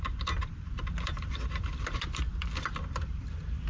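Plastic wiring-harness connectors and wires being handled and plugged into the back of a car stereo head unit: scattered sharp clicks and small rattles, the loudest about two and a half seconds in, over a steady low rumble.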